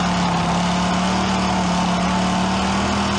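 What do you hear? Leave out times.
Pure Stock dirt-track race car's V8 engine heard from inside the cockpit, running steadily at part throttle.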